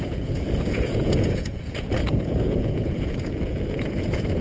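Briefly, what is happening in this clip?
Wind rushing over the microphone and tyres rumbling on a hard-packed dirt trail as a downhill mountain bike rides at speed, with scattered clicks and knocks from the bike rattling over the bumps.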